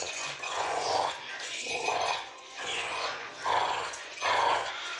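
Small dog growling in repeated short bursts while playing tug-of-war, biting at a tennis ball held in a person's hand.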